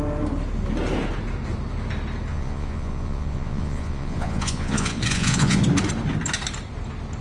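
Manual pallet jack carrying a wrapped pallet rolled across a steel diamond-plate box-truck liftgate, rattling and clanking for about two seconds about four and a half seconds in. A steady low rumble runs underneath.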